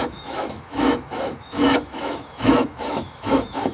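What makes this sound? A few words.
hand saw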